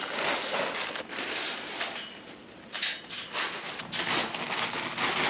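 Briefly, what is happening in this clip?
Feed pellets poured from a bag into plastic buckets, a rattling pour with scattered clatters.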